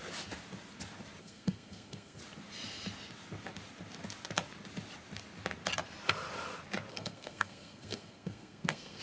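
A hand stroking a cat's fur: soft rustling strokes with many small scattered clicks and taps.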